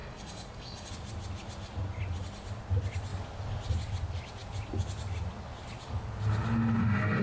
Bratislavská zoologická záhrada, Bratislava-Karlova Ves, Slowakei - Dinosaurus Park in Bratislava zoo
They are alive! In the Bratislava zoo, a set up of about 25 different dinosaurus ... they wave tails, blink eyes, breathe and above all, they make most interesting noises. Did the sound engineer dream badly because his wife snores (or vice versa), the heating wasn't repaired, the loo's blocked? I was impressed :) Recorded with a Zoom H4n
13 October, ~15:00